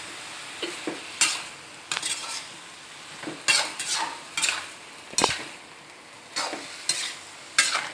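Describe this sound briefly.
Metal spatula scraping and knocking against a wok in irregular strokes as mushrooms and chillies are stir-fried, over a steady sizzle of frying.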